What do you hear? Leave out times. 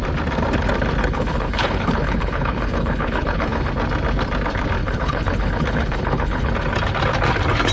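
Electric anchor windlass running steadily, hauling the anchor chain aboard.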